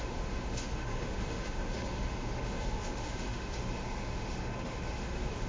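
Steady rumble and rush of an Acela Express train running along the track at speed, heard from inside the passenger car, with a faint steady whine over it.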